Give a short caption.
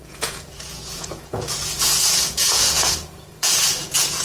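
Dry granola-cluster cereal and its plastic container handled close to the microphone: irregular bursts of crinkling and rattling.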